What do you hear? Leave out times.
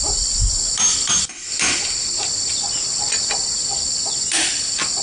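A steady, high-pitched insect chorus.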